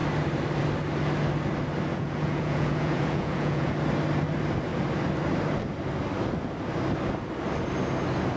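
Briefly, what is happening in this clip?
An engine running steadily: a constant low hum over a continuous rush of noise.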